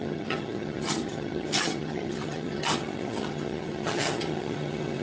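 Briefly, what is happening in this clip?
Several sharp clicks and clacks of kitchen items being picked up and set down.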